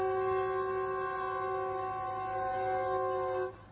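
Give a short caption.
Metrolink F125 locomotive's multi-tone horn sounding the grade-crossing signal: long, long, short, long, over the steady ringing of the crossing-signal bells.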